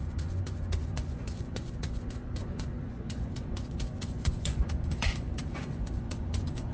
Barber hair brushing.